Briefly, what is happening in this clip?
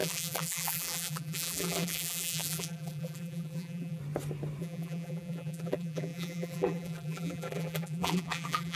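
Clear plastic shrink-wrap being picked at and torn off a metal tin.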